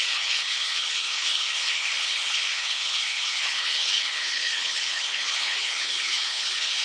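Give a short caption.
Electric sheep-shearing clippers running steadily with a high whine as they cut through a ram's fleece.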